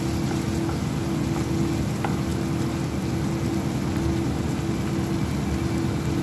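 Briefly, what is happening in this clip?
Thick sauce simmering in a pan on the stove: a steady low bubbling hiss with a constant hum underneath.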